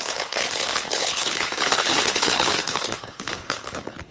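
A string of firecrackers going off: a dense, rapid crackle of sharp pops that thins out to a few separate bangs near the end.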